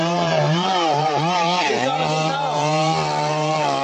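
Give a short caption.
Two-stroke chainsaw cutting along the length of a large felled log under load.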